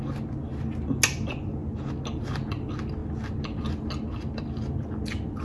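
A person chewing food close to the microphone, with many small wet mouth clicks over a steady low hum, and a sharper click about a second in and again near the end as another bite is taken.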